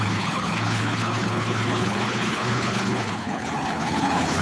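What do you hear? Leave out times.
Monster truck engine running loud and steady.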